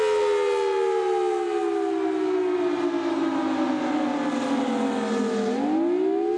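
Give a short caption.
Federal Signal Thunderbolt 1003 outdoor warning siren sounding the attack signal.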